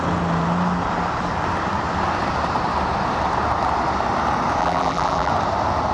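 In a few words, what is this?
jet engine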